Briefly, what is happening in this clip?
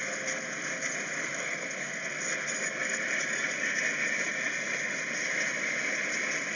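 Automatic car-wash dryer blowers running, heard from inside the car cabin as a loud, steady, even rush of noise.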